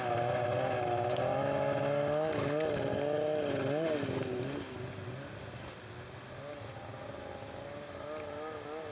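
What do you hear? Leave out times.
Snowmobile engine revving up and down as the sled runs over snow drifts, its pitch rising and falling over and over.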